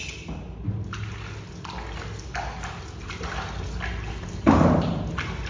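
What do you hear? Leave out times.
Water splashing and dripping as a baby monkey is rubbed down with wet hands, a run of small irregular splashes.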